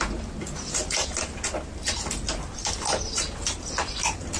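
Eating noodles: a fork and spoon clicking against a metal bowl in short, irregular ticks, mixed with slurping and chewing.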